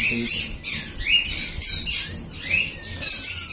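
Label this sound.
animal chirping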